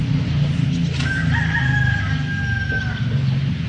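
A rooster crowing: one drawn-out call of about two seconds, starting about a second in. A steady low hum runs underneath.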